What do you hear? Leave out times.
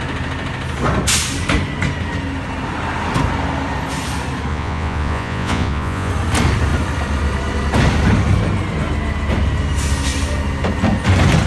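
Automated side-loader garbage truck with a custom Bridgeport split body working the curb: its diesel engine runs steadily while the side arm grabs, lifts and dumps carts, with repeated clanks and bangs of carts and the arm and hisses from the air brakes as it stops and moves on.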